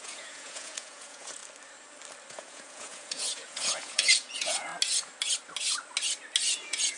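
Knife being honed on a sharpening steel: quick, even scraping strokes, about three a second, starting about three seconds in.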